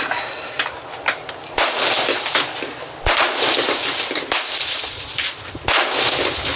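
Rifle shots: three loud cracks, about one and a half and two and a half seconds apart, each trailing off in a long rolling echo, with a fainter shot between the last two.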